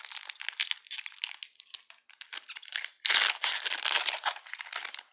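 Foil wrapper of a Magic: The Gathering booster pack being torn open and crinkled in the hands. It comes as two spells of crackling, the second starting about two and a half seconds in.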